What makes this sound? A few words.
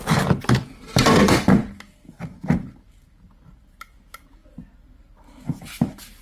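lawn mower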